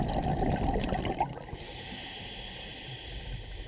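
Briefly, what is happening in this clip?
A scuba diver breathing through a regulator underwater: a hiss from the regulator on each inhale.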